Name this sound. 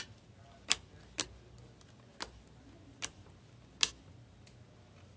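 trading cards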